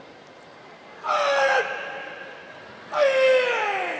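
A karate athlete shouting two loud calls about two seconds apart, each falling in pitch, the second longer: the kata announcement made before the performance begins.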